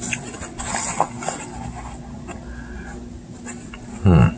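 Mostly quiet, with faint rustling and a few small clicks, then a short hum from the eater, falling in pitch, a little past four seconds in.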